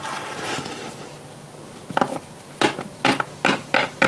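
A run of about eight sharp plastic taps and clicks, starting about two seconds in. A Littlest Pet Shop toy figure is being tapped along the plastic playset by hand.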